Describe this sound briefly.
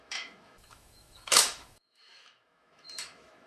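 A few sharp metallic clicks and clanks of tools and transmission parts being handled on the gear shafts.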